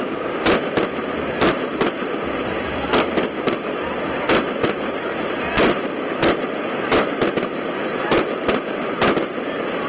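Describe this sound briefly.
Fireworks display going off overhead.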